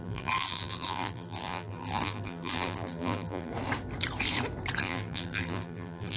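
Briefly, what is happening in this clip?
Bubble gum being chewed close to the microphone.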